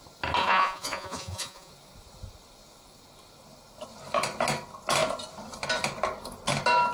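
Kitchen utensils knocking and clinking against a pan and dishes. A couple of knocks come about half a second in, then a pause, then a run of clinks and scrapes in the second half, some of them ringing briefly.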